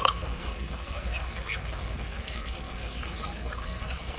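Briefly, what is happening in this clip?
Small stream flowing steadily, with a steady high-pitched whine throughout and a few sharp clicks.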